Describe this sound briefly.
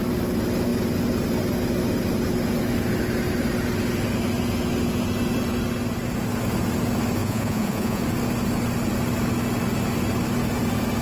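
Piston engine and propeller of a single-engine light aircraft droning steadily in cruise, heard inside the cockpit as a loud, even hum.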